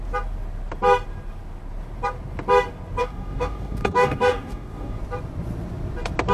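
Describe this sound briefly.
A parked car's horn honking again and again in short, irregularly spaced toots, some in quick pairs, heard from inside a car over a low steady hum.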